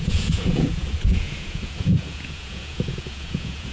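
A few faint, irregular low thumps over a quiet steady hum.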